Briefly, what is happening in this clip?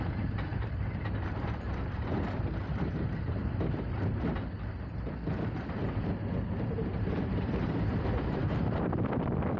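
A vehicle driving along an unpaved dirt road: a steady noise of engine and tyres on the loose surface, swelling louder several times.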